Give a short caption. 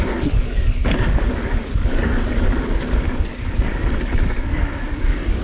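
Mountain bike running fast down a dirt trail: tyre noise and heavy wind rumble on the microphone, with the bike rattling and knocking over roots and rocks many times.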